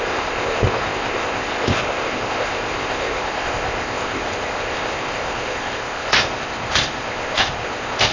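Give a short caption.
A stream rushes steadily. Over it come runs of sharp chopping strikes of a hand tool on wood, a few single ones first.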